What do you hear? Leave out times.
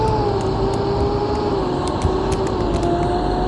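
Mercedes-Benz OC500LE diesel bus under way.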